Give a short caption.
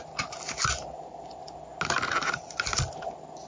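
A thin clear plastic mold tray clicking and crackling irregularly as soft clay discs are pressed out of its cups by hand and dropped onto slime. A faint steady hum runs underneath.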